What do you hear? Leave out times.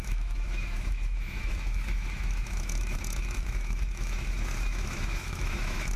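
Motorcycle riding at road speed: steady wind rush over the camera's microphone mixed with the bike's engine drone, constant throughout with no change in pace.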